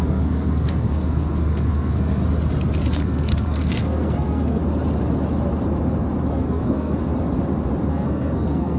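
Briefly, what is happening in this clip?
Steady low rumble of a vehicle heard from inside its cabin.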